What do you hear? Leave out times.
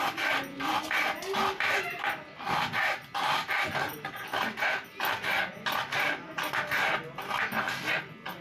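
Knife slicing an onion on a chopping board.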